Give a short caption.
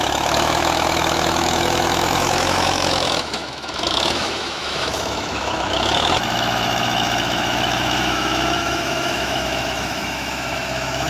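Belarus 510 tractor's diesel engine running hard while the tractor is stuck in sand, at a steady pitch.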